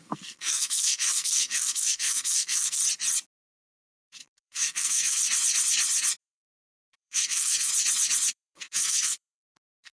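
Glass magnifier lens edge being ground on a wet diamond hone, beveling the edge: a faint, rhythmic scraping of quick back-and-forth strokes, about three a second, sped up to double speed. The strokes come in several short runs separated by dead silent gaps.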